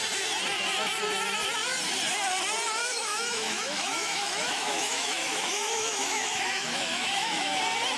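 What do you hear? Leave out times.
Several nitro RC buggy engines, small glow-fuel two-strokes, revving up and down at once. Their many high pitches weave over one another without a break.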